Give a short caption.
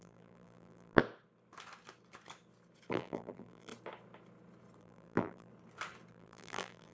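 A deck of tarot cards being shuffled by hand: irregular soft slaps and riffling rustles of the cards.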